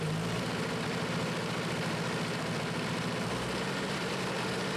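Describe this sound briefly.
1962 Ford 801 Powermaster tractor's four-cylinder engine running, first at a steady idle.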